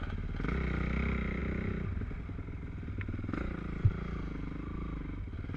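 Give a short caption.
Dirt bike engine revving up and falling back again and again while riding a motocross track, heard from a helmet-mounted camera, over a steady low wind rumble on the microphone, with scattered sharp knocks as the bike goes over bumps.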